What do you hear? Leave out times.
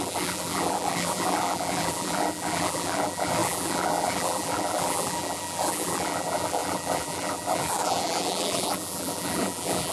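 Numatic Henry HVR200A vacuum cleaner running steadily, its nozzle sucking along carpet: a continuous rush of air with a faint steady whine, and short louder rushes now and then as the nozzle shifts.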